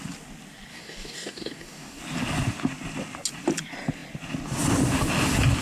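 Low rumble of wind and handling on the camera microphone, with a few sharp clicks about halfway through. The rumble grows louder in the last second or so.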